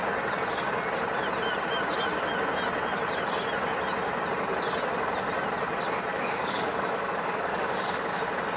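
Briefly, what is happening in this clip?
Gull chicks peeping with many short, high cheeps over and over, against a steady rushing background noise.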